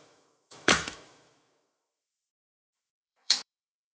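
Kitchen prep knocks on a plastic cutting board: a solid, deep thud about a second in with a smaller knock right after it, then a single short, sharp click near the end, with dead silence between.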